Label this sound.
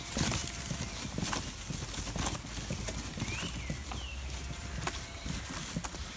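footsteps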